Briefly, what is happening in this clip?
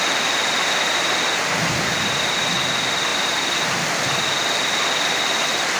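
Heavy rain falling steadily.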